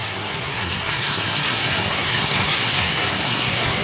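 Steady low rumble under an even hiss from a running vehicle, growing slightly louder, with no distinct knocks or calls.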